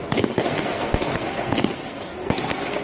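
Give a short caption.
ProfiLine 350 consumer firework battery firing: many sharp bangs of launching and bursting shells in quick, irregular succession.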